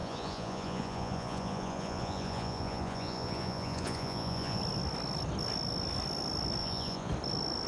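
A faint insect trills steadily at one high pitch in stretches of one to two seconds with short breaks, louder from about two and a half seconds in, with faint short bird chirps behind it.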